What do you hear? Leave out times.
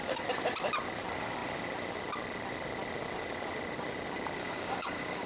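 Squeaky dog toy squeaked in short, sharp squeaks as a Norfolk terrier plays with it.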